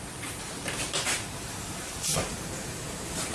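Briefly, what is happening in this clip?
Scattered sharp clicks and light taps of metal tweezers and ceramic processor chips being picked up and set down on a hard tabletop, over a faint steady hiss.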